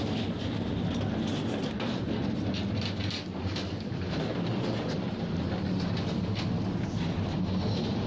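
A steady low rumble, with irregular clattering from footsteps and a wheeled suitcase rolling along a metal boarding gangway.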